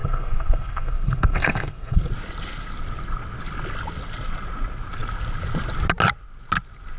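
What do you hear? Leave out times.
Water rushing and splashing around a racing kayak running a shallow riffle of river, heard from a helmet-mounted camera, with irregular paddle splashes.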